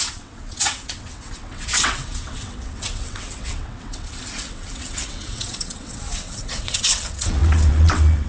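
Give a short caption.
Masking tape pulled from the roll and torn off in several short, sharp rips, with paper rustling as it is taped down over the sticker on an outboard motor's cowling.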